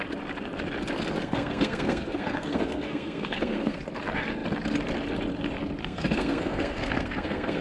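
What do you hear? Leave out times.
Mountain bike riding down a rough dirt-and-rock trail: tyres crunching over the ground with many short knocks and rattles from the bike, over a steady low rumble.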